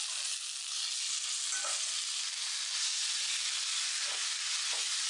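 Onion-and-spice masala frying in a non-stick pan, a steady sizzle, as a lump of raw fish roe is stirred in with a wooden spatula, with a few brief spatula scrapes.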